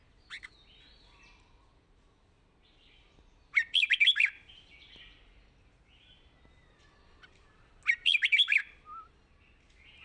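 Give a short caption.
Red-whiskered bulbul singing.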